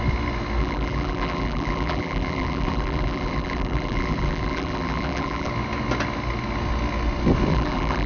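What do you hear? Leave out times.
Refrigeration vacuum pump running steadily, a constant motor hum, while it pulls the new air-conditioning system's lines and coil down to a deep vacuum of a few hundred microns.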